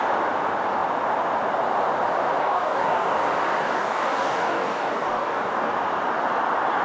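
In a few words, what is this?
road traffic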